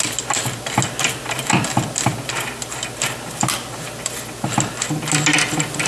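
Irregular clicks and small knocks from handling a cordless drill and its long flexible drill bit, with a short low whir about five seconds in.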